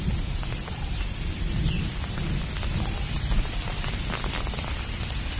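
Wind rumbling on the microphone with a steady hiss, and a few scattered crunches of footsteps on a dry, leaf-strewn dirt path.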